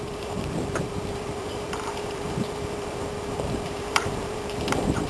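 Steady wind and handling noise on a camera microphone with a faint constant hum, and a few scattered soft clicks and thuds from a horse's hooves moving over the dirt of a round pen.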